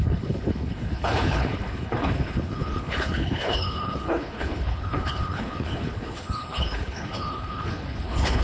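Freight train's open-top hopper cars rolling on the track: a steady low rumble broken by repeated metallic clanks and knocks at uneven intervals, with a thin squeal that comes and goes.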